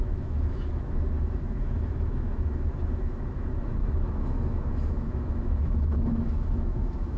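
Steady low rumble of road noise inside a moving taxi's cabin, heard from the back seat. It cuts off abruptly near the end.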